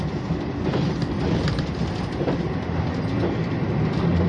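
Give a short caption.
HOT7000-series diesel railcar running at speed, heard from the front car.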